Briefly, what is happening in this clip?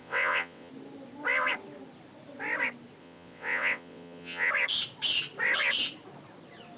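Quail (desi batair) calling.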